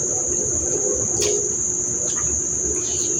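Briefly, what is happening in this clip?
Crickets keep up a steady high trill.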